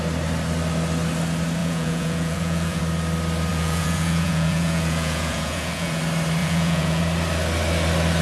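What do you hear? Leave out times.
Diesel engine of a Kubota DC70 combine harvester running steadily with a deep, even hum.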